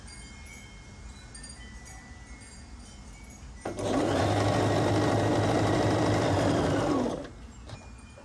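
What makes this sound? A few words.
sewing machine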